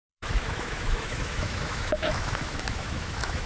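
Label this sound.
footsteps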